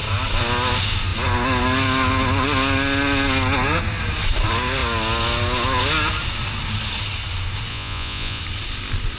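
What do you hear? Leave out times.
Kawasaki KX125 two-stroke motocross bike engine revving up and dropping off again and again as the throttle is worked around a dirt track, its pitch climbing and falling. Heard with a steady low rumble on the helmet-mounted microphone and a few sharp knocks.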